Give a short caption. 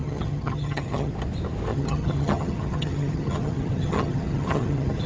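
Socket ratchet clicking in irregular runs as the mower's blade bolt is slowly backed out.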